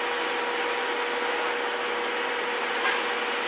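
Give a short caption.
Steam locomotive C61 20 and its 12-series coaches standing at the platform.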